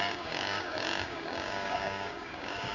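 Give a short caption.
Small engine of a children's mini motorbike running steadily, fading as the bike rides away.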